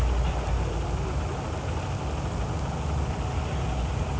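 Steady low rumble of machinery, with no clear starts or stops.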